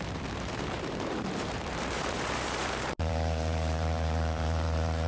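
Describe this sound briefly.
Light aircraft engine and propeller.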